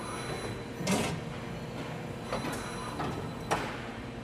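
FANUC Alpha T10A drill-tap center's turret tool magazine indexing during a tool change: four sharp mechanical clunks and short whooshes spread over a few seconds, over the machine's steady hum.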